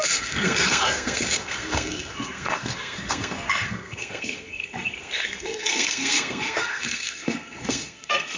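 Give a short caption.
Indistinct voices with scattered short knocks and scuffs.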